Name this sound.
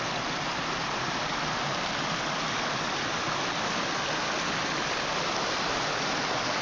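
creek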